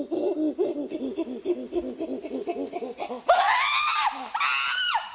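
A high-pitched voice laughing in quick, even repeated syllables, about seven a second, then breaking into two loud screams, the first rising and falling, about three and a half and five seconds in.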